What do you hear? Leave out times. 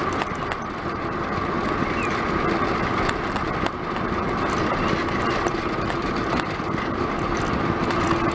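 Road bicycle riding along a paved road.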